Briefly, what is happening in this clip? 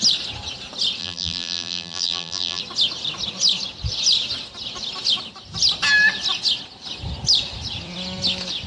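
Dense, rapid high chirping of birds throughout.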